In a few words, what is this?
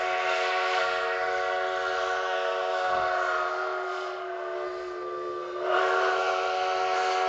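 steam whistle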